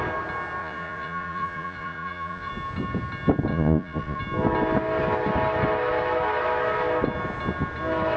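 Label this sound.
train horn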